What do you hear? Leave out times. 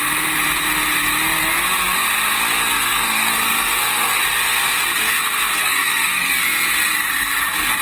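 Dirt late model's V8 racing engine heard from inside the cockpit at speed, its pitch rising and falling several times as the driver gets on and off the throttle around the track. A constant rush of wind and engine noise runs underneath.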